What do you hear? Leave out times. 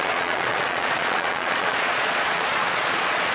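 A long barrage of firecrackers going off so densely that the bangs merge into one loud, unbroken hiss-like roar.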